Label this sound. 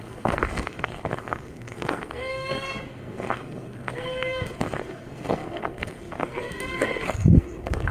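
goat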